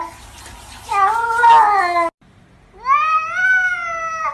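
Domestic cats meowing: two wavering meows, then a long drawn-out meow that rises and holds, about three seconds in. The last meow is the sort of cat call captioned as "I love you".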